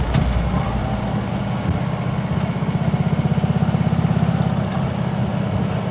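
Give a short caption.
Harley-Davidson touring motorcycle's V-twin engine running at cruising speed, heard from the rider's seat as a low, fast-pulsing exhaust beat over road noise.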